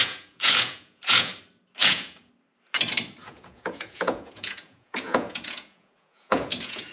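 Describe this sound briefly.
Hand ratchet wrench turning bolts on a snowplow mount bracket, clicking in repeated strokes.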